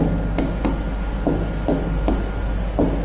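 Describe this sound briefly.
Fingertips tapping on a large touchscreen panel while typing on its on-screen keyboard: about a dozen short, irregular taps, with a faint steady electrical hum underneath.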